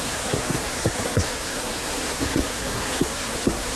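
Soft, irregular low thumps, about seven in four seconds, over a quiet steady hum.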